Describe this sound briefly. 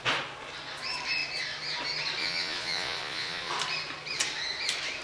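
Mouth eating sounds: chewing noodles and fried chicken.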